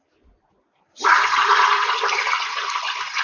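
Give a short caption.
Liquefied petroleum gas hissing out of an upside-down refill canister pressed into a bowl of soapy water, bubbling and frothing the water up into foam.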